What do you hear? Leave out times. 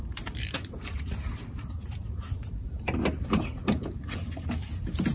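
Hand tools clinking and knocking against metal parts in a car's engine bay.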